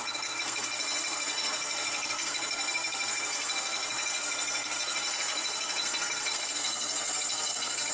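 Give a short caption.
Kearney & Trecker horizontal milling machine running a slitting-saw blade through an aluminum water neck: a steady mechanical whir with a ringing saw tone.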